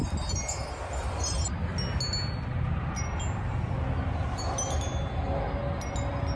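Wind chimes ringing with scattered high, clear notes, over a steady low rumble of wind on the microphone.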